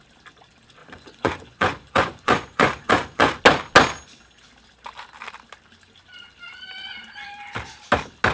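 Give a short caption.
Hammer driving nails into pallet-wood deck boards.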